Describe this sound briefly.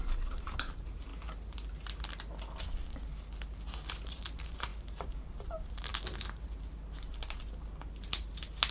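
Boiled prawns being peeled by hand close to the microphone: the shells crack and tear away in scattered, irregular crackles, some quick clusters louder than the rest.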